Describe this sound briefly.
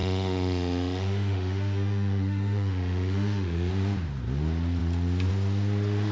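Off-road side-by-side vehicle's engine running steadily.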